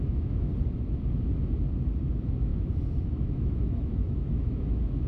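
Steady cabin noise of an Airbus A319 with CFM56 engines in flight, heard inside the cabin at a window seat: an even, low rumble of the engines and rushing air.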